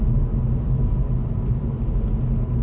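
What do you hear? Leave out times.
Engine and road rumble inside the cabin of a 2016 Vauxhall Corsa with a 1.4-litre manual engine, pulling away from a standstill and running on along the road.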